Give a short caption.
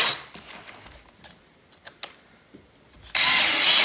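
Cordless drill driving screws into pre-drilled pocket holes in wood.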